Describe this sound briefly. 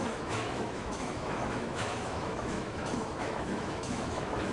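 A 1925 Otto 175 hp natural-gas engine running steadily at slow speed, its mechanism clanking with a regular beat of sharp strokes.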